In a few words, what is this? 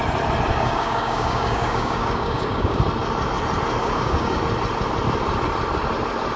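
dump truck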